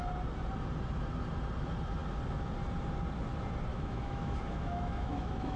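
Hanshin 5500 series electric train running along the track, heard from inside the cab: a steady rolling rumble with a few faint whining tones that drift slowly in pitch.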